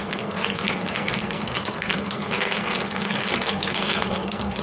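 Thin clear plastic bag crinkling in quick, irregular crackles as a plastic model kit part is handled and unwrapped from it.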